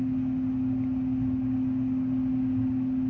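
A steady electrical hum: one unchanging low tone that holds without a break.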